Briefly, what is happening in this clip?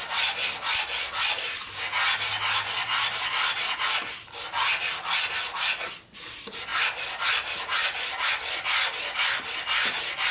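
Harley knucklehead main oil pump body being hand-sanded on sandpaper laid flat on a steel table.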